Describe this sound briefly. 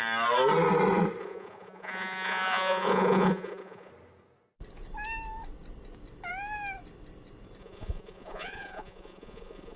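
Deer calling with three loud, drawn-out cries.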